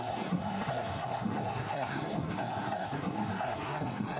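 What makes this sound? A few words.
siren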